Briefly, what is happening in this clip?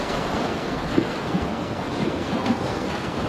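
Class IV whitewater rapids rushing and splashing close around a kayak, as a steady roar of water.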